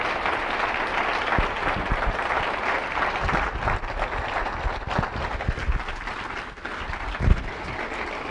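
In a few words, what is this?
applause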